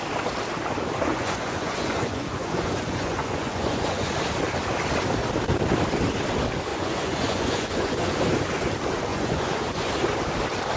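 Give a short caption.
Water rushing and splashing along the hull of a Laser sailing dinghy sailing fast through chop in strong wind, with wind buffeting the microphone.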